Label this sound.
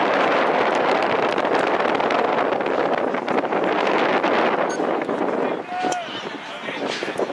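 crowd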